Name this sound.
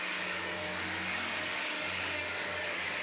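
truck engine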